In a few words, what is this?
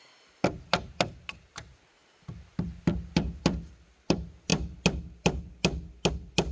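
wood chopping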